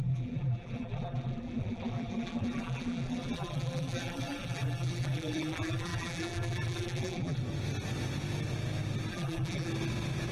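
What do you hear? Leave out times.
Nissan Skyline R32 race car's RB straight-six heard from inside the cabin, running hard under load with its pitch climbing as it pulls through the gears.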